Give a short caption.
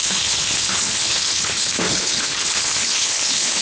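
Beef steak and vegetables sizzling hard on the hot griddle plate of a wood-fired fire barrel, with scattered clicks from tongs moving the food.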